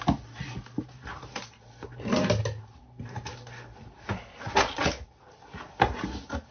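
A mailed package being opened by hand: packaging handled and pulled apart, with scattered knocks, scrapes and rustles. A short, low voice-like sound comes about two seconds in.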